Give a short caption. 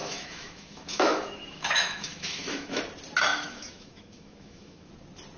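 Spoon and small container clicking and tapping against a mixing bowl while baking powder is measured out.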